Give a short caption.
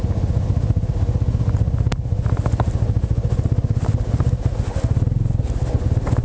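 TVS Apache RTR 200's single-cylinder engine running steadily as the motorcycle rides through shallow meltwater on a rough track.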